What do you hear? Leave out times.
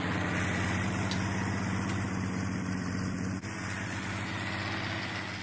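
Tractor engine running steadily, heard close from the tractor while it pulls an implement.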